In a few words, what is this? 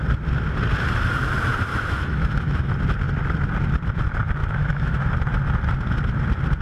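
wind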